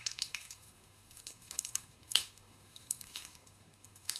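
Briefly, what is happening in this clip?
Hands squeezing and crumbling soft, water-soaked bar soap: irregular wet crackles and squishes, with a few louder snaps as lumps break apart.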